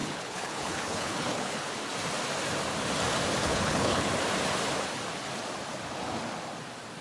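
Ocean surf: a wash of rushing water that swells to its loudest about halfway through, then fades away.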